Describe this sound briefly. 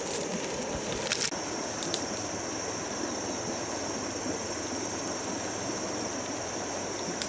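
Steady high-pitched drone of insects over the even rushing hiss of a river.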